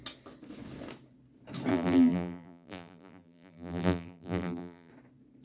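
Handling noise: four short bumps and rustles of things being moved about on or near a table, the loudest about one and a half seconds in.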